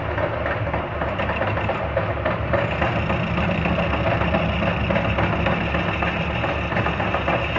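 A metal lathe running while a boring tool cuts inside a motorcycle wheel hub, opening out its bearing seat. There is a steady machine hum under a dense, even cutting noise, with a brief break near the end.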